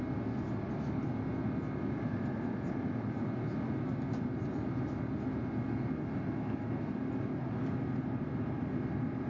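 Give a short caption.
Steady cabin noise of an Airbus A350-941 climbing after takeoff: the rush of air along the fuselage and the drone of its Rolls-Royce Trent XWB-84 engines.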